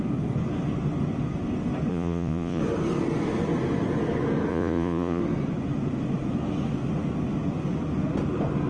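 Steady, loud roar of a busy commercial kitchen's wok ranges and ventilation, with no distinct events standing out.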